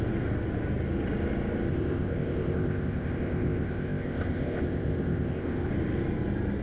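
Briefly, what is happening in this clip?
An ATV's engine running continuously as the machine works along a rough trail, its pitch rising and falling a little with the throttle.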